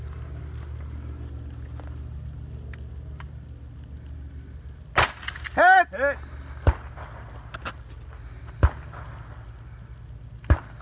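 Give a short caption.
Single shots from an HK MR556 semi-automatic 5.56 mm rifle.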